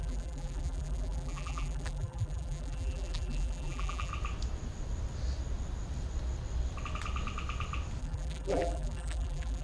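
Night insects chirping: three short, rapidly pulsed trills over a steady high-pitched insect drone. A little before the end comes a brief falling squeak, the loudest sound, then a few clicks.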